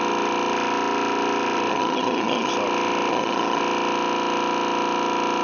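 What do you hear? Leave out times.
Hakko 470 desoldering station's vibrating diaphragm vacuum pump running with a loud, steady buzz.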